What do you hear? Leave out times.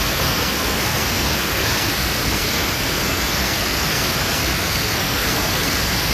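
Mountain waterfall cascading over boulders, heard up close: a loud, steady rush of falling water.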